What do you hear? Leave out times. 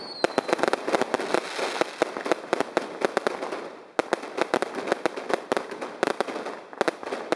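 Fireworks display: a rapid, continuous barrage of bangs and crackling from bursting shells.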